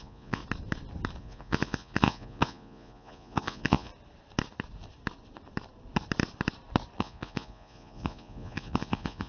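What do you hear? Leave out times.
Fireworks going off during a display.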